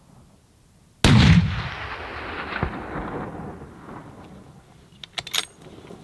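A single hunting-rifle shot about a second in, its report echoing off the mountains and rolling away over about three seconds. Near the end comes a quick cluster of sharp metallic clicks as the rifle is worked for another shot.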